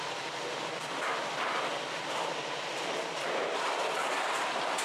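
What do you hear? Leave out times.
Freightliner Class 70 diesel locomotive running under power as it hauls a container train past.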